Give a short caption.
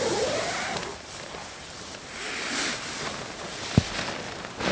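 Nylon tent fabric rustling and a zipper being pulled as a person crawls into a small ultralight backpacking tent, in two swishing spells.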